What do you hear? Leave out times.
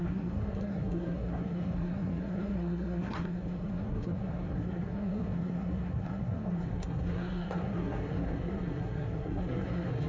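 Party boat's engine running steadily, a constant low hum over a rumble, with a few faint clicks scattered through it.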